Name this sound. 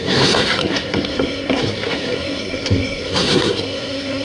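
hum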